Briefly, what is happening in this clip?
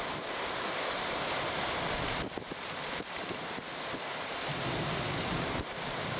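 High straight-line winds and heavy driving rain.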